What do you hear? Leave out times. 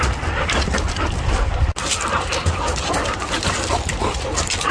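Several dogs playing and wrestling on gravel.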